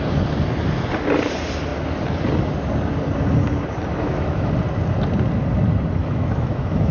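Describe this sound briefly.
Steady wind buffeting on the microphone and the low rumble of a Segway Ninebot Max G2 electric kick scooter rolling along a trail.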